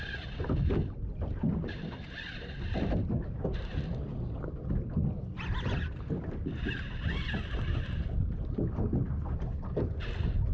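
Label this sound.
fishing reel drag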